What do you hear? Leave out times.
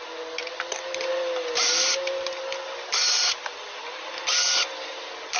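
Power drill/driver run in about seven short bursts, each spinning up and winding down, as it backs out the screws holding the check valve in a pulse furnace's air intake.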